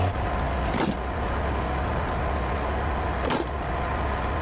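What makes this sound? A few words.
sawmill engine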